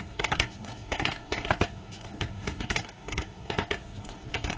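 Computer keyboard being typed on: an irregular run of short, sharp key taps as numbers are entered into a software settings dialog.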